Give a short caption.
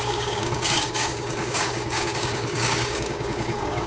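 Ridgid K60 sectional drain-cleaning machine running, its electric motor humming steadily while the spinning cable is fed into a drain cleanout to clear a clogged branch line.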